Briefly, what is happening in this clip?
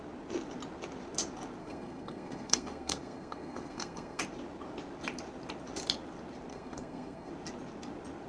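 A person chewing and biting crispy fried chicken, the breaded coating crunching in short, irregular crackles over a steady low background noise.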